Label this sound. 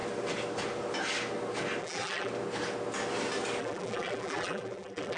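frying pan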